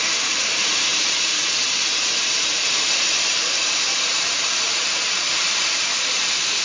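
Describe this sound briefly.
CNC laser cutting head cutting 20 mm brass plate: a steady, loud hiss of the assist-gas jet blowing molten metal through the cut.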